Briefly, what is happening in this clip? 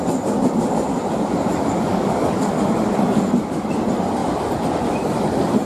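A long freight train of covered car-carrier wagons passing close at speed behind a Class 66 diesel locomotive: a steady loud rumble and clatter of wagon wheels on the rails, swelling and easing slightly as the wagons go by.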